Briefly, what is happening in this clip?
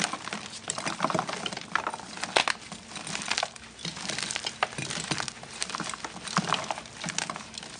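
Gym chalk blocks (magnesium carbonate) being crushed and crumbled between bare hands: a dense, continuous crackling crunch made of many sharp cracks, with a few louder breaks as pieces snap apart.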